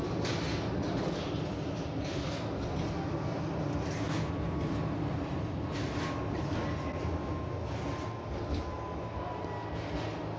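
V3A-93M articulated tram running along its track, heard from on board: a steady rumble of wheels on rails with irregular knocks and clacks from the track, and a faint electric whine that drifts slowly in pitch.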